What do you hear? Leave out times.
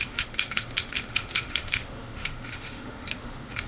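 Close handling noise of a small plastic pocket knife sharpener turned and rubbed between the fingers.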